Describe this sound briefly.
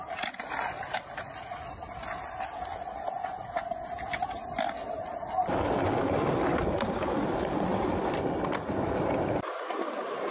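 Skateboard rolling on stone paving, with repeated sharp clacks of the board snapping and landing during tricks.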